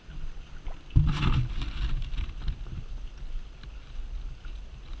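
Kayak paddle splashing into the water, loudest about a second in, over a low wind rumble on the microphone.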